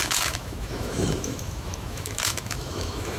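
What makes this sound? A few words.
puzzle cube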